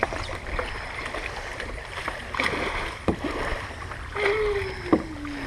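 A plastic Corcl basket boat being pushed off and paddled with a double-bladed paddle: a handful of sharp knocks of paddle and hull with water splashing. Near the end, a drawn-out tone falls in pitch.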